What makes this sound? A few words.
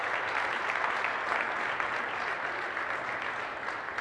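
applause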